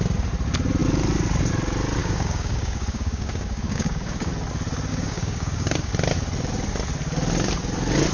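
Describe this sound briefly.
Trials motorcycle engine running at low revs over loose rocks, with scattered sharp knocks and clatters from stones and the bike.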